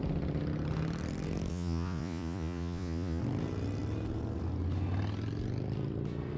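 Several cruiser motorcycles riding past one after another as they pull away, their engines rising and falling in pitch as each rider accelerates.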